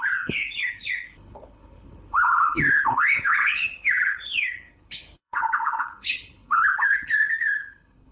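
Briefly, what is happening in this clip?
White-rumped shama (murai batu) singing.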